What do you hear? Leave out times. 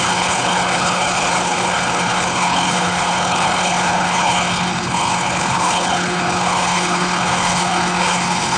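Milling machine running steadily under load as it cuts a workpiece held on a rotary table: a constant motor hum with a cutting noise on top.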